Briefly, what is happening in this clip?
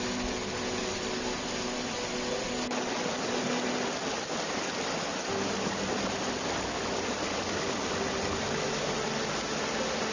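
Water of a small waterfall rushing and splashing over rocks, close to the microphone: a loud, steady hiss.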